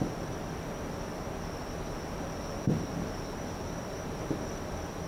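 Distant fireworks shells bursting as four dull booms, the loudest about two and a half seconds in, over a steady high trill of insects.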